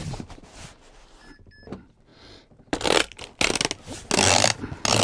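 Packing tape pulled off its roll in several loud, crackling rips while a cardboard shipping box is taped shut, starting about halfway through.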